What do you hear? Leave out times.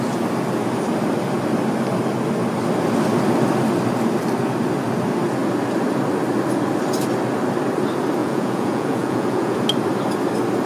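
Airliner cabin noise in flight: the steady, even rush of the engines and airflow, with a few faint clicks.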